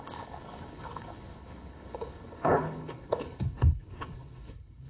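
Tea pouring from a teapot into a ceramic cup. About two and a half seconds in comes a sharp knock, then a few light clicks and a dull thump as a paper coffee cup is set into a car's cup holder.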